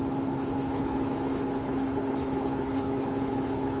boat in water goin